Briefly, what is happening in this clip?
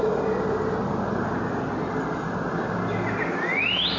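Steady outdoor street noise, a low rush like passing traffic.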